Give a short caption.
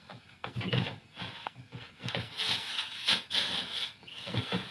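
Stone pestle grinding chilies and salt against a stone mortar (ulekan and cobek).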